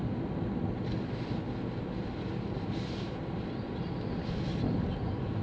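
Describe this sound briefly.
Steady road noise heard from inside a car driving on a wet road: a low rumble of engine and tyres, with a few short hisses.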